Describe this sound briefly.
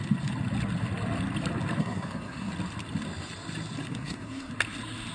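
Underwater sound of a scuba diver breathing through a regulator.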